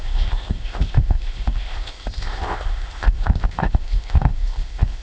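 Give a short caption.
Water splashing and sloshing around a sea kayak under way, with wind rumbling on the microphone throughout.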